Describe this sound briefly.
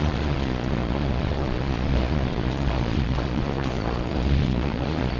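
Steady low rumble of a dog-pulled rig's wheels rolling over a dirt track, mixed with wind buffeting the microphone.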